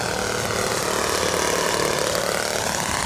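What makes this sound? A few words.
model airplane engine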